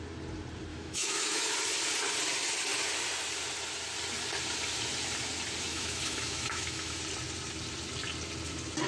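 A low steady hum, then, about a second in, mutton pieces sizzling loudly as they fry in their fat in a pot. The sizzle slowly eases, with a few small clicks and a short clatter near the end.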